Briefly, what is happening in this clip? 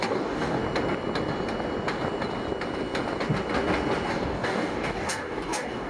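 An R32 subway train running at speed on elevated track, heard from inside the front car: a steady rumble with rapid clicking of the wheels over the rails.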